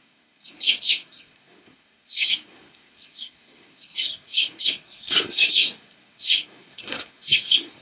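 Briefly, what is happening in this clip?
Small songbirds calling.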